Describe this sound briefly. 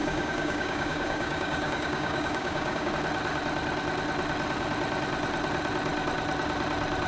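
Singer Simple 3232 portable electric sewing machine running steadily at speed, stitching a straight seam through fabric: an even motor whine with the needle mechanism's hum.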